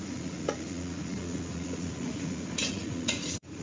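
Metal utensils scooping and clinking against a wok and a steel serving tray, with a few short knocks over a steady kitchen hiss. The sound cuts off abruptly shortly before the end.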